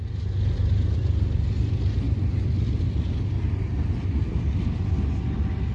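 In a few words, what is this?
freight train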